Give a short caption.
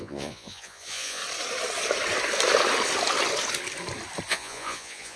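Muddy water washing down over gravel and sand on a gold-mining sluice carpet.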